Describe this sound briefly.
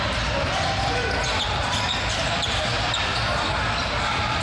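Basketball game sounds: the ball bouncing on the court, a few high sneaker squeaks, and a steady background of players' and spectators' voices around the hall.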